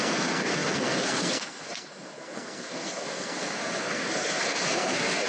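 Sea surf washing onto a sandy beach, with wind buffeting the microphone. The noise drops sharply a little under one and a half seconds in, a short click follows, then it slowly builds again.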